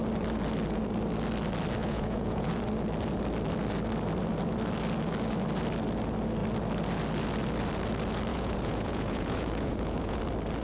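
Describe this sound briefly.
Model airplane motor and propeller running steadily at cruise, heard from a camera mounted on the plane, with wind rushing over the microphone.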